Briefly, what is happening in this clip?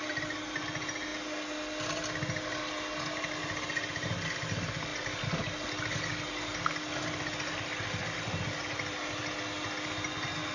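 Electric hand mixer switched on and running steadily at one speed, its beaters whisking raw eggs in a plastic bowl.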